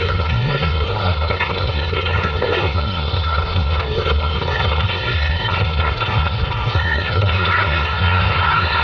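A steady ambient soundscape for a stage performance: a continuous low rumble under a dense layer of held tones, swelling slightly near the end.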